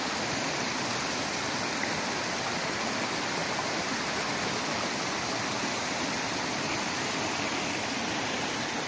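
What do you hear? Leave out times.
Mountain stream rushing over rocks and small rapids: a steady, even rush of water.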